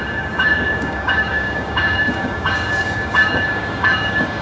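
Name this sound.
train bell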